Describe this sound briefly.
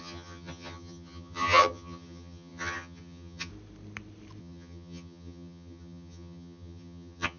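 Zipper on a silicone pop-it pouch pulled in short runs.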